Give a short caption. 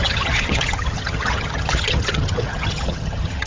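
Kayak paddle strokes, with water splashing and lapping at the hull in irregular swishes over a steady low rumble of wind on the microphone.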